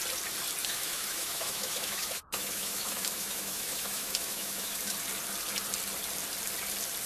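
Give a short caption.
River rapids.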